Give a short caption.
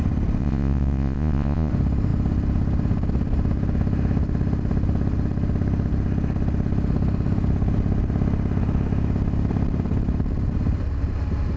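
Motorcycle engine running under way with its ignition timing advanced, heard through a microphone inside the rider's helmet.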